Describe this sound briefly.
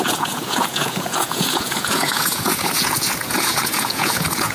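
Two horses licking a salt block: a steady run of small wet clicks and smacks from their tongues and lips working the block.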